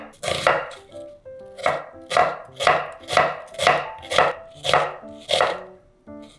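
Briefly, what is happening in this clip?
Chef's knife slicing through an onion and striking a wooden cutting board.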